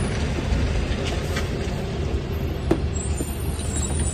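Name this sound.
vehicle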